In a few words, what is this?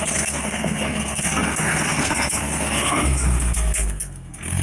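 tractor reaper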